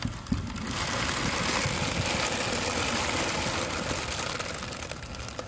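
Thin plastic bag crinkling and rustling as it is handled, a steady run of fine crackles from about half a second in until near the end.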